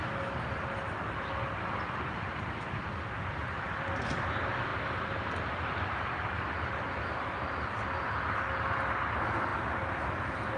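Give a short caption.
Outdoor morning ambience: a steady hiss of background noise with a few faint, scattered bird chirps.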